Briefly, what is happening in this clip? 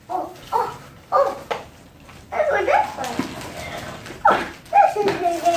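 A young child talking and vocalizing in short, high-pitched bursts while wrapping paper rustles and tears as a present is unwrapped.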